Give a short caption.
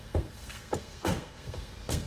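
Door trim panel of a Nissan Murano Z51's front door being pressed home, its retaining clips snapping into the door.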